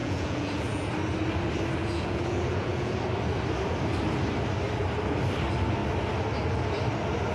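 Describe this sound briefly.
MTR M-Train electric multiple unit running between stations: a steady rumble of wheels on rail with a motor whine that slowly rises in pitch as the train gathers speed.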